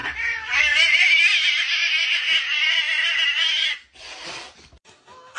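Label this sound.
cat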